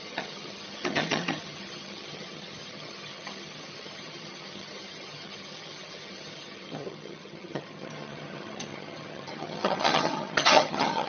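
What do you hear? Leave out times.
Cookware clattering.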